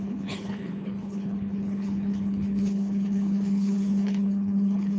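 Diesel-hauled local passenger train rolling slowly along the platform: a steady, even engine hum at one constant pitch over the rumble of the coaches, with a couple of faint clicks.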